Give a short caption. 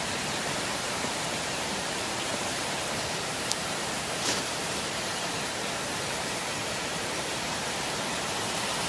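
Steady heavy rain hissing during a thunderstorm.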